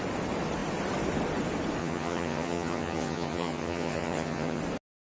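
Steady rush of water pouring through the gates of a river weir into the current below, an even wash of noise that drops out for a moment near the end.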